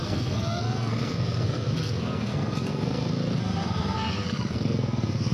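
A motorcycle engine running close by, a steady low drone that grows a little louder near the end.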